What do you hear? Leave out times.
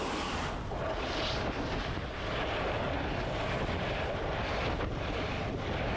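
Wind buffeting a camera microphone: a loud, steady rumble with several brief hissing surges.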